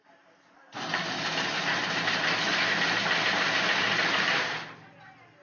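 Semi-automatic chain link fence machine running a cycle. Its motor-driven head twists wire into mesh with a loud, steady mechanical whir over a low hum. It starts abruptly about a second in and stops near five seconds.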